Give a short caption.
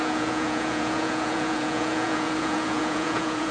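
Drill press running at a steady speed with a plug cutter spinning in its chuck: an even motor hum that holds one pitch.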